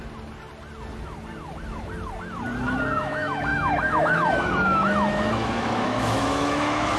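Police car sirens approaching and growing louder: a fast yelping siren sweeping up and down about three times a second, with a slower wailing siren beneath it.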